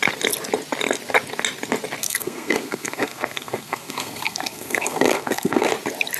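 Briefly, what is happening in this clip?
Close-up mouth sounds of crunchy clay and chalk being bitten and chewed.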